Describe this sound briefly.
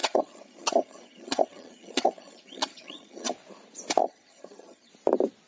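A heavy stone pestle pounding garlic, ginger, cinnamon and green chillies in a stone grinding mortar.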